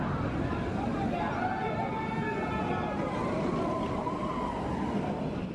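Intamin launch roller coaster train running along its steel track: a loud, steady rumble with wavering high tones over it, easing off just after the end.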